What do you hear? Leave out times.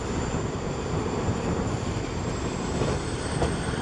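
EMD WDP4 diesel-electric locomotive working hard hauling a passenger train, heard from a coach window behind it: the two-stroke V16 engine running steadily under power, mixed with wheel and rail noise.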